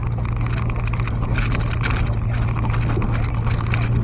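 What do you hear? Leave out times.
Car driving on a rough, unpaved dirt road, heard from inside the cabin: a steady low drone of engine and tyres with frequent short clatters and rattles over the ruts and loose gravel.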